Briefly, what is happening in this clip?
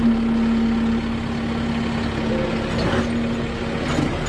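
Diesel tractor engine running steadily at working speed with a constant hum while the tractor pulls an angled rear grader blade cutting a ditch through dirt.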